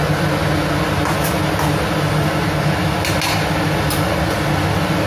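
A metal spoon clinks against a metal kadai about five times while stirring noodles in water, over a steady low hum.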